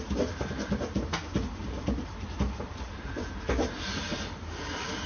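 Pen scratching on paper as an equation is written by hand: short strokes and ticks, then longer scratchy strokes about three and a half and four and a half seconds in.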